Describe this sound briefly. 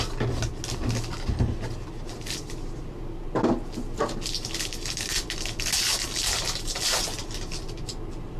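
Plastic shrink wrap crinkling and tearing as a sealed trading card box is unwrapped and its foil-wrapped pack handled, with scattered clicks and knocks.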